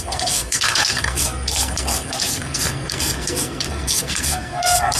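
Aerosol spray-paint can hissing in a series of short bursts, about one every half second, as a third coat of black paint goes onto a motorcycle fairing panel.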